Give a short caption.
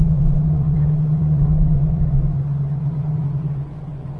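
1969 Chevelle's engine droning steadily while the car is driven on the road.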